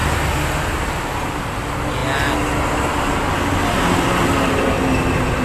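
Steady rumble and hiss of nearby road traffic, with a motor vehicle engine running.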